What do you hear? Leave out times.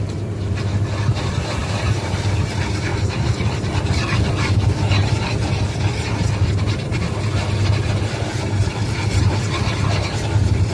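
Coil whisk scraping and rubbing continuously around a non-stick frying pan as a butter-and-flour roux is stirred.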